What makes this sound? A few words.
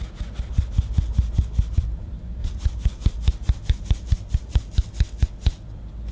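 sieve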